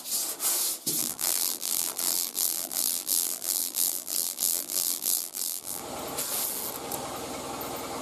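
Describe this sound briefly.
40-grit sandpaper on a long hand sanding board rasping back and forth over hardened body filler in quick, even strokes, with a few brief pauses: block sanding the filler down to find and level its high and low spots.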